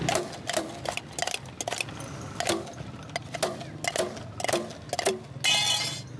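Glass soda bottles clinking against each other and against glasses in a series of sharp, ringing clinks. About five and a half seconds in comes a short burst of hiss as a carbonated bottle is opened.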